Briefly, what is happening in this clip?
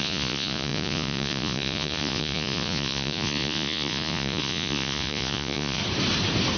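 Freight train cars (tank cars and covered hoppers) rolling past, their steel wheels clacking over rail joints over a steady rumble.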